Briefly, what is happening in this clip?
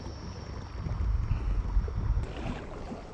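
Wind gusting on the microphone over water lapping, with scattered small knocks and clicks.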